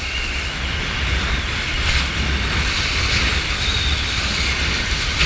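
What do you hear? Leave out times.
Wind buffeting the microphone of a kitesurfer's action camera, over the rush of water from the board riding through choppy surf.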